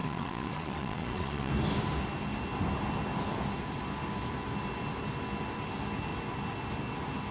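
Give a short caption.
Tobu 9050 series electric train running, heard from inside the passenger car: a steady rumble of wheels on rail with thin steady whines from its Toyo Denki GTO-thyristor inverter traction drive.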